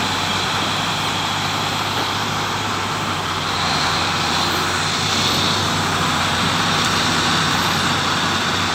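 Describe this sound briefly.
Heavy diesel earthmoving machinery running steadily: a crawler bulldozer and a Sumitomo SH210 hydraulic excavator at work.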